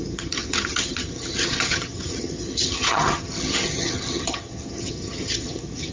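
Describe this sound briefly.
Light clicks and knocks of hard plastic from handling a Renault Megane II steering-column combination switch assembly.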